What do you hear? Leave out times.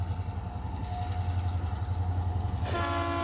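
Tasrail 2050 class diesel locomotives 2051 and 2054 approaching at the head of a coal train, their engines giving a steady low drone.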